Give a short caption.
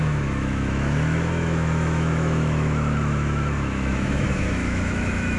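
Kawasaki KVF 750 Brute Force ATV's V-twin engine running as it is ridden, the revs rising and falling again and again with the throttle.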